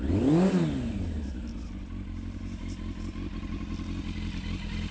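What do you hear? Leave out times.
A 1999 Yamaha FZS600 Fazer's 600 cc inline-four idling through an aftermarket Laser silencer.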